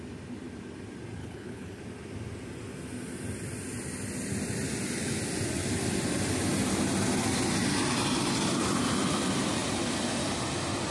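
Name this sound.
train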